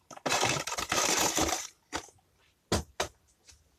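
Cardboard lamp packaging handled and cleared off a bench, a rustling scrape lasting about a second and a half, followed by four separate light knocks.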